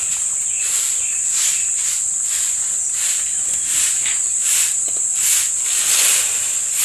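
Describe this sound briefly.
Insects trilling steadily at a high pitch in the background, with irregular soft rustles and knocks over it.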